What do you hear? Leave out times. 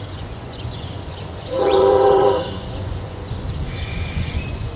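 Train horn sounding a steady chord of several notes.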